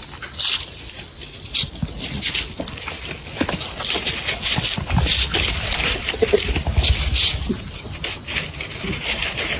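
Irregular crunching and rustling of feet and small goat hooves scuffing on dry, leaf-strewn dirt, in scattered soft clicks.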